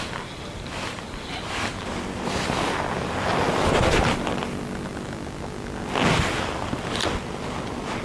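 Spinning-rod fishing tackle in use: a swish that builds to a peak about halfway, a second shorter swish, and a single sharp click near the end, over light rustling.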